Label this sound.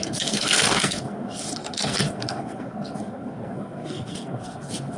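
card pack wrapper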